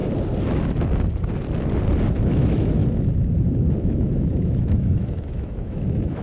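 Loud wind buffeting a microphone during a parachute jump: a dense rushing noise, heaviest in the low end, that thins out a little in the higher range after about three seconds.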